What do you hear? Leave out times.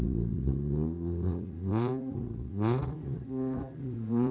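The supercharged 2.0-litre four-cylinder of a Chevrolet Cobalt SS Supercharged revving in repeated blips at the tailpipe, soon after a cold start. The pitch climbs and falls a dozen or so times.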